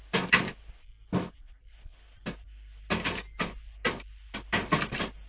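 Computer keyboard being typed on: quick runs of key clicks in irregular bursts, with short pauses between words.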